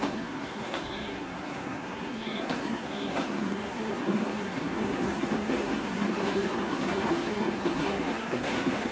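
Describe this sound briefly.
Sundarban Express passenger coaches (INKA-built) rolling past slowly as the train departs. Their wheels make a steady rumble and click over the rail joints.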